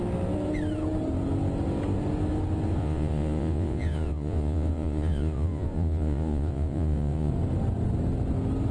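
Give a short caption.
Ruf CTR "Yellow Bird" twin-turbo flat-six at full track pace, heard from inside the cabin: the engine pitch climbs again and again as it pulls up through the gears, with a few short falling whistles in between.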